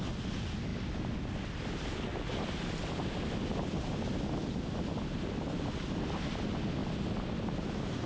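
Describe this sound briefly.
Strong wind buffeting the microphone, a steady low rumble, over choppy lake water splashing against a concrete shoreline.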